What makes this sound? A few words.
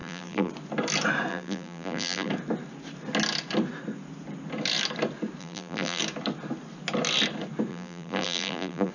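ratchet wrench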